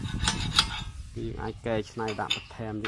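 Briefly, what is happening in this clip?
Clinks and scrapes of metal on metal as welded steel tractor frame parts are handled, with a man's voice speaking at times in between.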